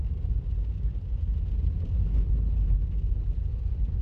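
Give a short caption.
Steady low rumble of a car's cabin while driving on a dirt road, tyre and road noise heard from inside.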